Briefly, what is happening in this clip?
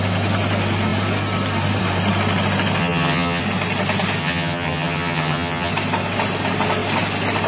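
Derette XC1100 mini tracked loader running steadily with a low drone as it drives on a concrete floor, its rubber tracks in the resonance that shakes the machine on concrete.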